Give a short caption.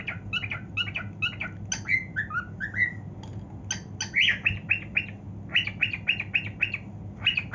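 Cockatiel singing: runs of rapid chattering notes broken by whistled rising and falling glides.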